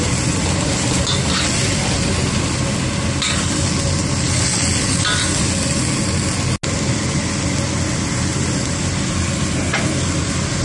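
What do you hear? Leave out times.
Chicken, tofu and vegetables sizzling in a wok as they are stir-fried, with a spatula knocking against the pan a few times.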